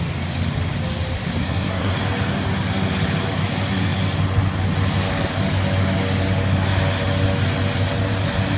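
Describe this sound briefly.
Canadian Coast Guard hovercraft running on the river.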